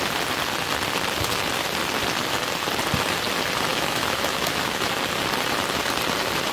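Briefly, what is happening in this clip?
Steady rain falling, an even hiss with a few sharper drop impacts scattered through it.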